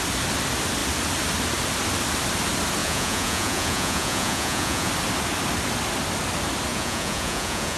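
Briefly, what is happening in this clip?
Large waterfall pouring over rock face: the steady, loud rush of falling and churning water.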